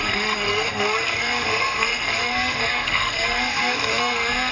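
Ski-Doo snowmobile engine running at high revs while skimming over water, its pitch wavering up and down about twice a second, over a steady hiss.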